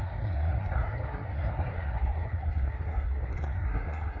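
Jet cargo plane's engines at takeoff thrust, a steady rumbling roar that slowly fades as it lifts off and climbs away.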